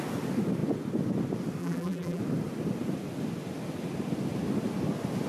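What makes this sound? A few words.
ocean waves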